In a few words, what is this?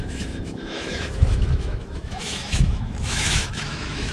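climber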